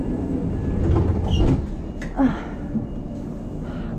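Cabin noise inside a Sprinter stopping train: a steady low rumble, with a heavier thump about one and a half seconds in.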